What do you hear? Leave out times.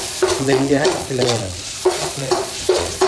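Metal spatula scraping and tapping a stainless steel wok in quick, uneven strokes while chopped garlic sizzles in hot oil; each stroke sets the wok ringing on one steady note.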